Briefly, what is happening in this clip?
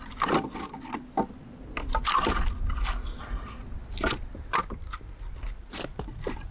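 Split firewood logs knocking together as they are pulled from a stacked woodpile and gathered into an armful: irregular sharp wooden knocks.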